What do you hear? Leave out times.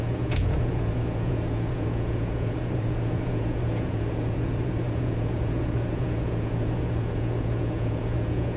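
Hands working the dials on an LED light panel.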